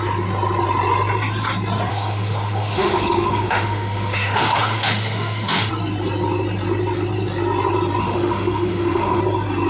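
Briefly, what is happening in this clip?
Diesel engines of a JCB 3DX backhoe loader and a Sonalika tractor running steadily.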